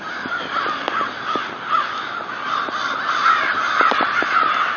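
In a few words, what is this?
crow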